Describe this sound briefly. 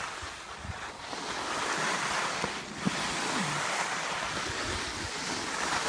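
Skis hissing and scraping over packed snow on a downhill run, with wind buffeting the microphone.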